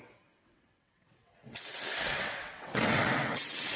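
Steel longsword blades clashing three times during sparring, each strike ringing briefly before it fades. The first strike comes after nearly two seconds of quiet, and the second and third follow close together.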